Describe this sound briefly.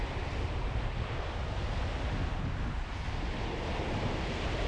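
Strong wind buffeting the microphone: a steady, loud, low rumble with no break.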